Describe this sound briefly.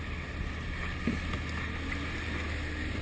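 Water lapping and sloshing around a plastic sit-on-top kayak, with wind rumbling on the camera microphone.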